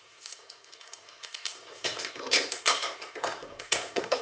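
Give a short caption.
Scattered clicks and taps of a cordless drill's bit and the wires against the metal breaker panel.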